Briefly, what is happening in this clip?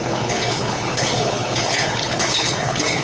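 Metal ladle scraping and clinking against a stainless-steel plate and pot as chopped green onions are pushed into the pot and stirred.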